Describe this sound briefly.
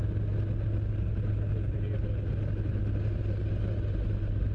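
A car driving, heard from inside the cabin: a steady low engine hum under even road and tyre noise.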